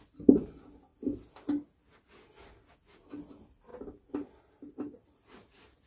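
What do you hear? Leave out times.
Cloth and gloved hand scrubbing inside the metal combustion chamber of a Vaillant gas wall boiler: rubbing with irregular dull knocks as the hand bumps the chamber walls.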